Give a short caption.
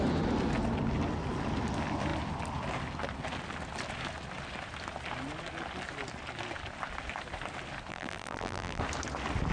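Footsteps of a group walking on a gravel road, with indistinct voices among the walkers.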